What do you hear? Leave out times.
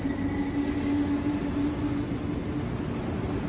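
MTR East Rail Line electric multiple-unit train at the platform, giving a steady hum of its running equipment with a held low tone and a faint high whine.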